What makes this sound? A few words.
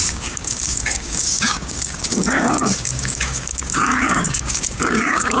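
dog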